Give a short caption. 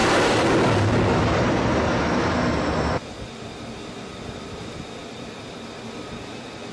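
Jet fighter engine roaring as the aircraft passes low over a carrier deck.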